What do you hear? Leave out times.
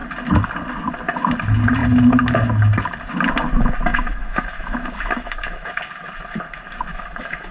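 Underwater sound picked up by a submerged camera.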